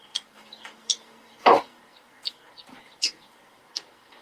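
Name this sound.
hacksaw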